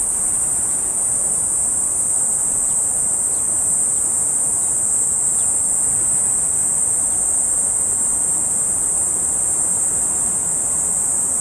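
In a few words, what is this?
insects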